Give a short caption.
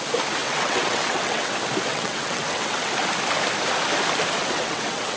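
Ocean waves lapping.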